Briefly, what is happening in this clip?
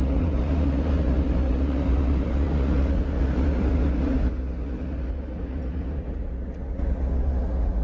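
Diesel engines of heavy construction machinery running: a single-drum vibratory road roller and a bulldozer.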